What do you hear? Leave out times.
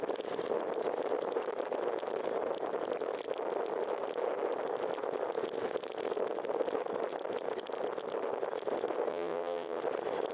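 Bicycle rolling on wet asphalt: a steady hiss of tyres on the rain-wet road mixed with the rush of riding.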